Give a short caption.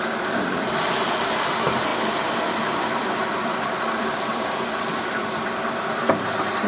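Peppercorn A1 class 4-6-2 steam locomotive 60163 Tornado standing with a steady hiss of escaping steam.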